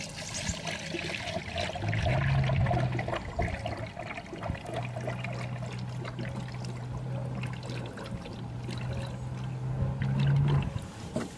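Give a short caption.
Ready-mix engine coolant poured steadily from a jug into a wide funnel on a car's coolant reservoir, trickling and splashing as the cooling system is refilled and bled of air. A low hum comes and goes underneath.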